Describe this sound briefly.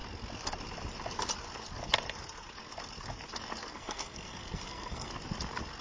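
Mountain bike riding fast downhill on a dirt singletrack: a steady rumble from the ride over the trail, with frequent sharp clicks and rattles from the bike.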